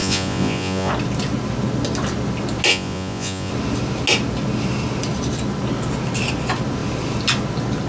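Fork and knife clinking against a plate while cutting food: a few sharp clicks, the two loudest about three and four and a half seconds in, over a low steady hum.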